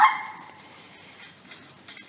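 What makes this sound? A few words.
dog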